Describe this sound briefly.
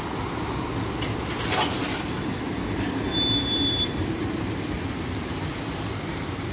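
LVS-86 tramcars passing over steady street traffic.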